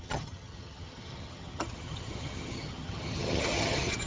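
Tubeless tyre plug insertion needle being yanked out of the tread in one quick pull, leaving the plug in place: a short sharp sound about a third of a second in, then a faint click near two seconds. A faint rushing noise swells near the end.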